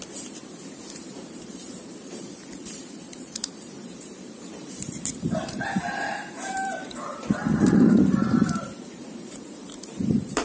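A rooster crowing for a few seconds around the middle, the loudest sound here. Around it, light scratching clicks as a cutter blade scrapes the enamel off copper magnet wire, with one sharper click near the end.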